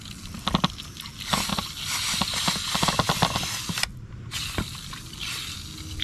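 Hand-pump pressure sprayer hissing as it mists foaming degreaser onto a string trimmer shaft, with scattered clicks from the trigger and pump. The spray stops briefly about four seconds in, then goes on more faintly.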